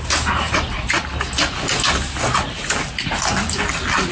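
Close-up crunching and chewing of crisp raw greens from a singju salad by several people: a string of small sharp crunches and mouth clicks.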